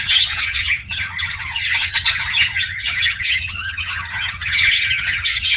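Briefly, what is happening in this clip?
Budgerigars chattering: a continuous warble of rapid, high chirps and squawks.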